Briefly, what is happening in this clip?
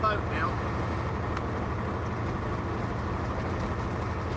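Steady drone of a heavy truck's engine and road noise heard from inside the cab at highway cruising speed.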